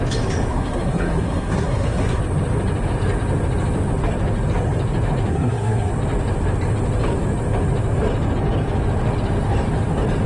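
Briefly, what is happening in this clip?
TEM2 diesel shunting locomotive hauling freight wagons: a steady, loud engine rumble mixed with the running noise of the wagons on the rails, with a few sharp clicks.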